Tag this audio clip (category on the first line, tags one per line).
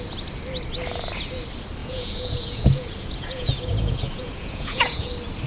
Sound effects > Animals
BIRDSONG
FROGS
LAKE
NATURE
WILDLIFE